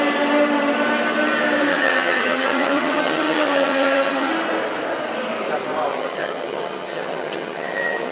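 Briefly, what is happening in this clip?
Wood lathe running steadily with the spinning workpiece being worked by hand: a continuous hum and hiss whose pitch wavers slightly over the stretch.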